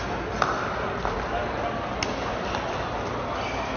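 A pickleball rally: paddles hitting a plastic pickleball, giving about four sharp pops at uneven intervals, some with a short ring. Steady voice murmur underneath.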